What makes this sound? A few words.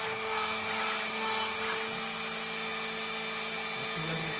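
CNC router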